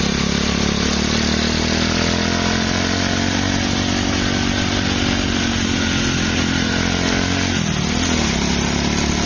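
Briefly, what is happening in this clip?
Honda C90 Cub's four-stroke flat single-cylinder engine running, its pitch rising and falling with the throttle.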